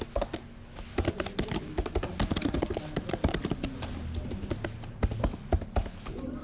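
Typing on a computer keyboard: a quick, irregular run of key clicks that stops about a second before the end.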